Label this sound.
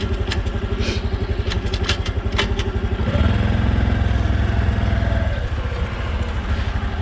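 motorcycle engine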